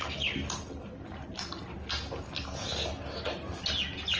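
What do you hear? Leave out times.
Mouth sounds of eating a spicy chicken leg: chewing and wet lip-smacking, many short irregular smacks and clicks.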